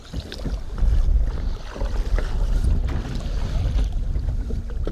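Wind buffeting the microphone with a heavy low rumble, strongest from about a second in, over choppy lake water slapping at the boat, with a few light knocks.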